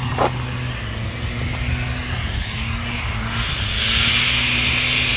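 Road traffic: a steady low engine hum, with a rushing hiss that swells louder about three and a half seconds in.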